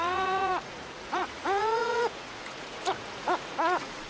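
Lava gulls calling: two long, arched cries, with short yelps between them and three quick short notes near the end, over a faint steady wash of noise.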